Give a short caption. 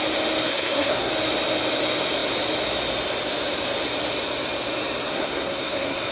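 Electric hand mixer running steadily, its motor whining evenly as the twin wire beaters whip a runny cake batter in a bowl.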